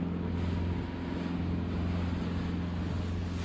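Small motorboat's outboard engine running at a steady cruising speed, a constant drone, with wind buffeting the microphone and the rush of water from the wake.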